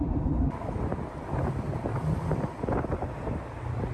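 Wind buffeting the microphone over the low, steady rumble of a vehicle, with a few short knocks. The sound changes abruptly about a second in.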